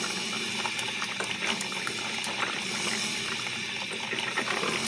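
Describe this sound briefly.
Coffee maker brewing: a steady watery hiss.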